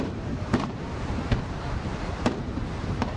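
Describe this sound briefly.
Fireworks display.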